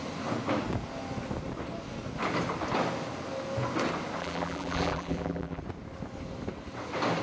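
Tracked hydraulic excavator running steadily, with several sharp metallic clanks and squeaks from the machine as it works over compacted rubbish.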